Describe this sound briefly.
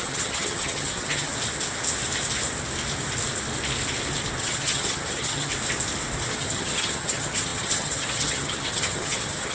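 Heavy rain falling steadily, a dense even hiss with many sharp individual drop hits close by on the balcony.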